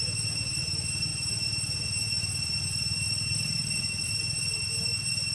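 Steady high-pitched insect whine over a low, continuous rumble.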